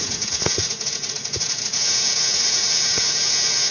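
Small dual-resonant solid-state Tesla coil (DRSSTC) running at low power, its spark discharge making a fast, high buzz that settles into a steadier, louder hiss about halfway through. A few sharp clicks come in the first half. The coil is running properly again on its new IGBTs.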